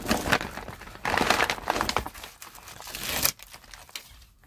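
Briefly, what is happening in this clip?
Plastic and paper packaging crinkling and rustling in irregular bursts as hands pack orders: cellophane candy wrappers and paper.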